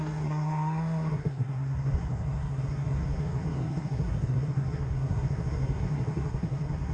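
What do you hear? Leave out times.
Snowmobile engine running under load while riding through deep snow, holding a steady pitch.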